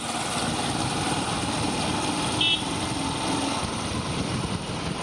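Motor vehicle engine running close by, a steady low rumble.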